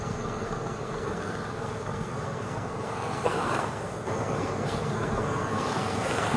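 Steady, fairly quiet outdoor ambience by a river: an even hiss of wind with a faint steady hum underneath.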